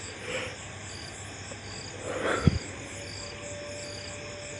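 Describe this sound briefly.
Hand assembly of a rolling-mill bearing chock's oil-line fittings.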